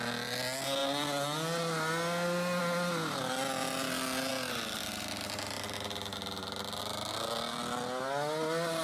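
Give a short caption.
DRR 100 racing quad's small engine revving up and down as it is throttled through drifts.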